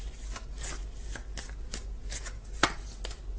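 Tarot deck being shuffled by hand: a run of irregular soft card flicks and slaps, one sharper near the end.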